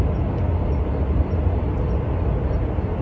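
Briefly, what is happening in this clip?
Steady low rumble of outdoor background noise, with no calls from the kitten.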